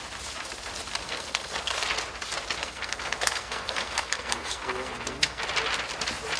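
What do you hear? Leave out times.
Large paper plan sheets rustling and crinkling as they are handled and rolled up, with irregular crackles throughout.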